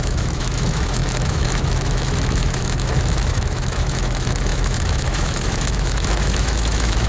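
Heavy rain pelting the roof and windshield of a moving car, heard from inside the cabin as a dense, even hiss over the steady low hum of the car on the wet road.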